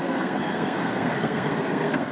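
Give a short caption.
Florida East Coast Railway freight cars, boxcars and autoracks, rolling past close by: a steady, dense rumble of steel wheels on the rails.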